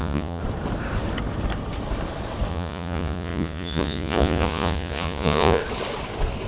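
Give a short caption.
Wind rumbling on the microphone over the sea.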